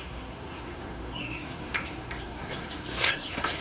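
A few soft clicks from a hand caulking gun being squeezed to lay a bead of adhesive, with a short falling bird chirp about one and a half seconds in.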